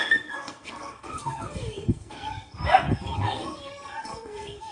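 Two young dogs play-fighting and calling: several high whines that slide down in pitch, with sharp louder yelps near the start and about two and three seconds in.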